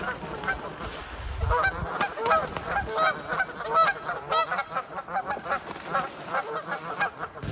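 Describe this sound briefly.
Canada geese honking in a flurry of overlapping calls while they fight on the water.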